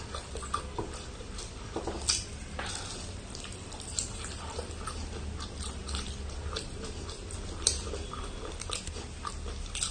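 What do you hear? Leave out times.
A person chewing and biting food close to the microphone while eating by hand.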